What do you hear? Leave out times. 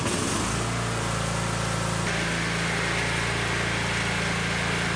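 Troy-Bilt Bronco riding lawn mower's engine being started.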